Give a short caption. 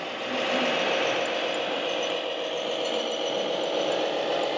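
Radio-controlled scale model construction machines running, their sound modules giving a steady simulated diesel-engine drone with some rattling.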